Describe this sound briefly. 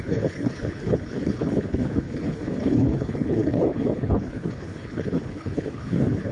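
A vehicle engine running at a hay-truck unloading, heard as a loud, uneven low-pitched noise.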